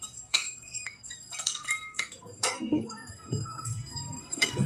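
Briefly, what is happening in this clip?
Forks clinking and scraping on plates, with occasional clinks of glass bottles, as several people eat at a table.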